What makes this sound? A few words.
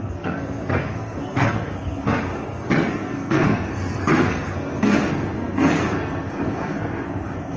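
fireworks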